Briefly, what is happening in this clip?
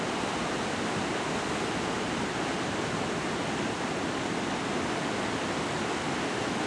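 Fast floodwater rushing and churning over a flooded street, a steady, unbroken noise of moving water.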